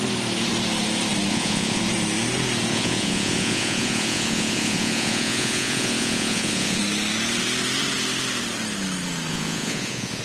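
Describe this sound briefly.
A John Deere light super stock pulling tractor's turbocharged diesel engine running hard under load.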